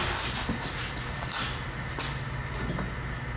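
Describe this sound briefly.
Rustling and clicking as a grease gun and its hose are pulled off a snowmobile's rear-suspension grease fitting and handled.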